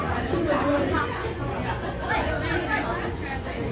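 People talking, overlapping chatter with no clear words.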